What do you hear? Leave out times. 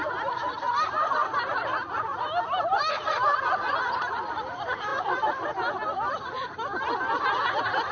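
A group of people laughing together in a laughter-yoga exercise: many overlapping voices giggling and laughing without a break.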